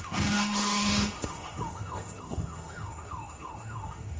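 Fire truck giving a horn blast about a second long, then its siren on a fast yelp, sweeping up and down three to four times a second.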